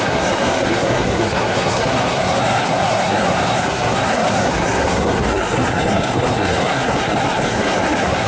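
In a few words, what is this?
jet engine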